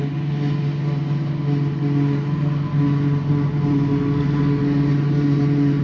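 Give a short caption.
Claas Jaguar 940 self-propelled forage harvester chopping grass at working speed, with the tractor hauling the trailer alongside: a steady, even engine-and-machinery drone that grows a little louder as the machines come closer.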